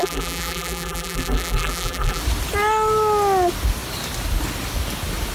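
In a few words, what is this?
cat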